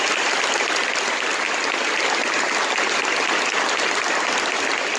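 Congregation applauding: many hands clapping in a dense, irregular patter at a steady level.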